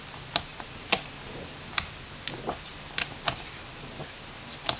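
Pages of a hardcover picture book being turned by hand: a scatter of faint, short paper clicks and flicks at irregular intervals.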